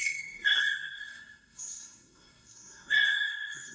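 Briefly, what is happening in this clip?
Puppy yipping and whining.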